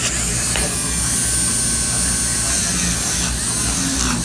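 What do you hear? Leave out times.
Electric nail drill running with a cylindrical callus bit, buffing dry callus and cuticle skin beside the fingernail: a steady high whir whose pitch wavers slightly, with a few faint clicks.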